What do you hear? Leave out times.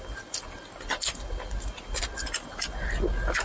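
Close-miked eating sounds of braised fish: irregular wet mouth clicks and lip smacks while chewing, with chopsticks picking at the fish bones.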